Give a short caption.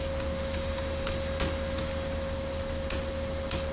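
Computer keyboard keystrokes typing in short, irregular bursts.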